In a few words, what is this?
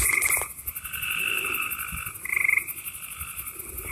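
frog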